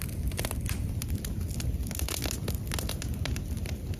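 Wood campfire crackling, with irregular pops and one sharper snap about a second in.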